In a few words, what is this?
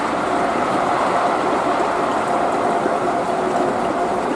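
crossing bell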